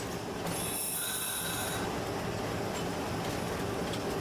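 Inside the cab of a moving GE B23-7 diesel locomotive, the engine drones low and steady under the rumble of the wheels on the rails. About a second in, a high wheel squeal with a hiss rises for about a second and then fades.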